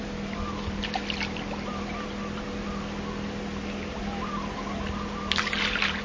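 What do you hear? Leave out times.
Water splashing at the surface in short bursts as sharks and fish strike at food.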